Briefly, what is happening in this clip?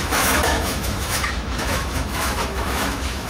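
A few knocks and scrapes as a sheet of foam insulation board is lifted and handled.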